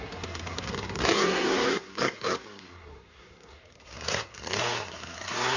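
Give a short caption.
Monster truck engine revving hard over and over, its pitch climbing and falling.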